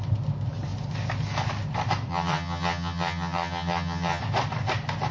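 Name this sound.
pepper grinder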